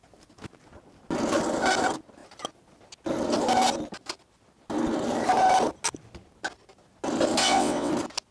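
Hand file deburring the edge of a freshly sawn steel piece: four slow scraping strokes, each about a second long, with short pauses between, and a fifth starting at the end.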